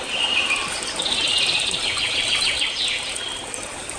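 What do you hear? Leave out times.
Birds chirping again and again over a steady high hiss of forest ambience, with the light crackle of a wood cooking fire.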